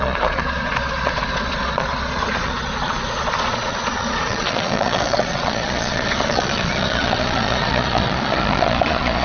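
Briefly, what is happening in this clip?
Car engine running.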